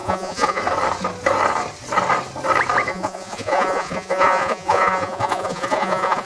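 Dried red peppers and garlic, wet with kelp broth, ground by hand against the ridged inside of an earthenware grinding bowl: repeated scraping strokes, about two a second.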